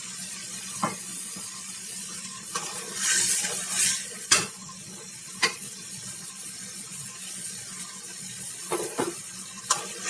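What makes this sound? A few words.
sizzling pan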